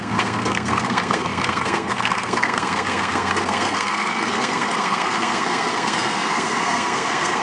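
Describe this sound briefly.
Three-axle dump truck's engine running while the bed is raised.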